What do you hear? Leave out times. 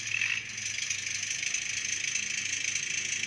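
Model-train sound decoder (ESU LokSound Micro V4.0) playing the diesel engine sound of a Bemo HOm RhB Tm 2/2 service tractor through the model's tiny speaker, a thin hissy engine running as the model drives.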